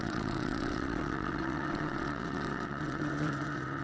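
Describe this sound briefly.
Ducati Monster 696's air-cooled V-twin engine pulling away and accelerating, its pitch climbing and dropping again at each gear change, several times over.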